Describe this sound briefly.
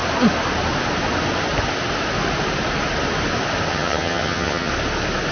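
Rushing water of a rocky mountain stream pouring over boulders, a steady even rush.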